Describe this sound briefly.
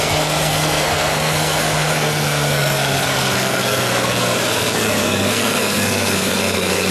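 John Deere 4430's turbocharged six-cylinder diesel working hard under full load against a pulling sled, its engine note sinking slowly and steadily as the sled's weight pulls the engine down.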